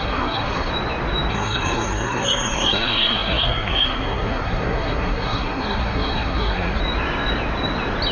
Innsbruck, vogelweide, Waltherpark, Österreich - Frühling im Waltherpark/vogelweide, Morgenstimmung
walther, park, vogel, weide, vogelgezwitscher, autoverkehr, stadtgeräusche, singende vögel, winterzeit gegen 5:44, waltherpark, vogelweide, fm vogel, bird lab mapping waltherpark realities experiment III, soundscapes, wiese, parkfeelin, tyrol, austria, anpruggen, st.
Innsbruck, Austria, 14 March